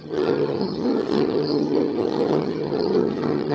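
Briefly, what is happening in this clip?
Steady rumbling clatter from a Car Toon Spin ride cab rolling along its track through the dark ride, mixed with the scene's show audio.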